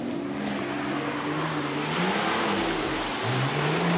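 A 4x4's engine working off-road. Its note holds steady, dips about halfway through, then climbs as it revs up near the end, over a rushing noise that grows louder.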